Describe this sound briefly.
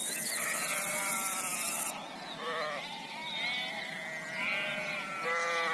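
A flock of sheep bleating, many wavering calls overlapping one another.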